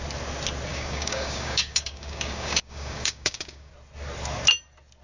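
Scattered metallic clinks and knocks of a ratchet and socket working on a front brake caliper bolt, about one a second, the sharpest about four and a half seconds in. A low steady hum sits under the first half and fades out past the middle.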